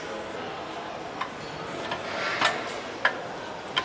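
A few sharp metal taps and clinks at uneven intervals, the loudest a little after three seconds in, over steady factory background noise: hammer and metal parts at work on a Bentley V8 engine during assembly.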